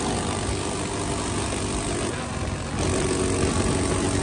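Coleman CT200U mini bike's modified 196cc single-cylinder engine, fitted with a 30 mm PWK carburettor, running steadily while the bike is under way, mixed with wind noise. The sound drops for a moment about two and a half seconds in.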